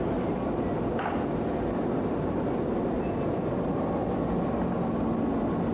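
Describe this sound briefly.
Steady rushing noise with a constant low hum from the hot shop's gas-fired glory hole and furnace burners and their blowers.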